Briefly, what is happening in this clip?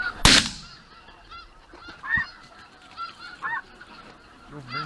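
Snow geese honking in a steady, overlapping chorus.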